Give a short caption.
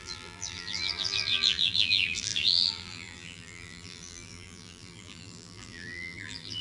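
Songbirds singing in the trees.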